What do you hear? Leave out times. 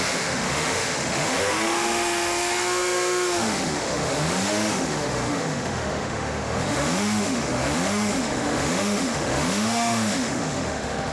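RCGF 55cc two-stroke petrol engine fitted with a ProFlow, running a model plane's propeller and being revved up and down again and again from a fast idle.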